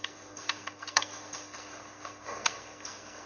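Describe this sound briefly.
Ratchet wrench clicking in scattered short runs as the bolts of the lay shaft front support housing on a Massey Ferguson 135 gearbox are tightened. A faint steady low hum runs underneath.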